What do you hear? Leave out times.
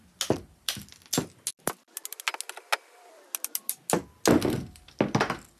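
Copper windings being prised out of a fridge compressor motor's stator with pliers: irregular sharp clicks and cracks as the wire and white insulating slot pieces snap loose and drop onto the metal bench.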